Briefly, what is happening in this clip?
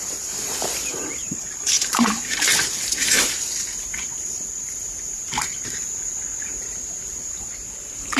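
Tall wet grass and vegetation rustling and swishing as someone pushes through it on a flooded riverbank, with a few soft splashes of water. A steady high-pitched whine runs underneath.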